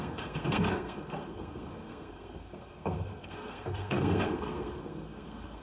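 A few short metallic knocks and clicks from a stainless Cornelius keg post and its poppet being handled as the poppet is pushed out with a wooden skewer. The loudest knock comes about four seconds in and rings briefly.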